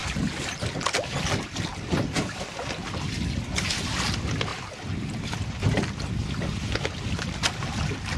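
Wind buffeting the microphone over the rush of water along the hull of a boat under sail, with irregular small splashes and knocks.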